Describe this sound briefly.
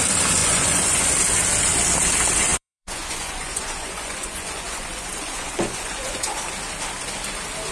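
Steady rain falling, in three separate stretches with brief dropouts between them.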